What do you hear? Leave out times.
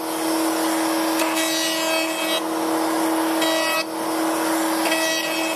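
Table-mounted router with a round-over bit running at a steady high whine while cutting a profile on the edge of a spalted maple box.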